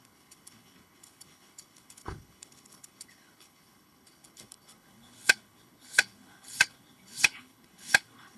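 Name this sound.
knife chopping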